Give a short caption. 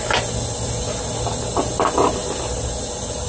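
Handling noise from the microphone kit's accessories: a few sharp clicks and taps of small plastic parts and cable, in a handful of separate strokes, over a steady low hum and hiss.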